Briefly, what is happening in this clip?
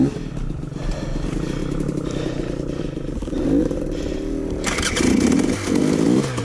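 KTM dirt bike engine revving hard in three long bursts, the pitch rising and falling as the throttle is worked, and settling to a lower steady run between bursts. The bike is struggling up a rocky ledge and getting stuck.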